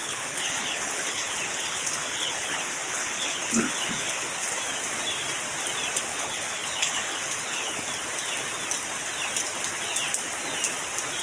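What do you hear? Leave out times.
Heavy rain falling steadily on a muddy yard and leafy trees, with scattered louder drop hits. Many short, high chirps from birds run through it.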